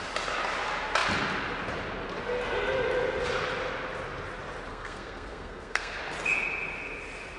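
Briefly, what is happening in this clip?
Ice hockey play in a rink: irregular sharp clacks and thuds of sticks, puck and boards over a steady hiss of skates and crowd.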